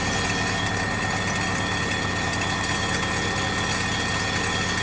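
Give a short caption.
ThyssenKrupp MS-10 vibratory pile hammer running steadily on a steel pile, with its hydraulic drive droning and a fast, even low pulsing throughout.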